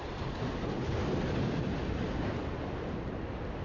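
Surf surging and breaking against jetty rocks, a steady rushing that swells about a second in, with wind buffeting the microphone.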